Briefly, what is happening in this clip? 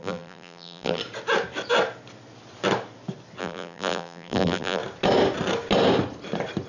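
Wooden 2x4 knocking against vise-grip pliers clamped on a lawn-tractor tire rim as it is pumped by foot to break the tire's bead, with metallic clanks of the pliers.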